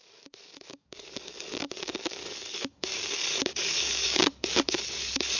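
Crackling, hissing static that swells louder and cuts out suddenly several times for a split second.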